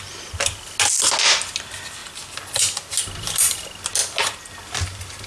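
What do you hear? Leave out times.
Irregular sharp clicks and taps of a small screwdriver and screws working against an SSD's mounting bracket and a laptop's plastic drive bay as the drive's screws are fastened.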